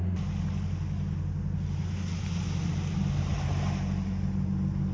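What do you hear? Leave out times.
Steady low hum of an idling engine over a haze of wind and surf noise.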